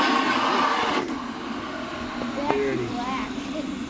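Garden hose spraying water onto a car's body: a hiss that starts suddenly just after the start, loudest for about the first second, then runs on steadier and softer.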